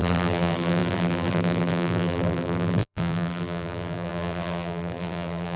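A steady engine rumble, cut off suddenly for a moment about three seconds in.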